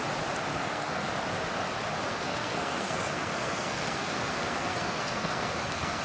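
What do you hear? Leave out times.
Steady, even rushing noise, with a few faint high ticks.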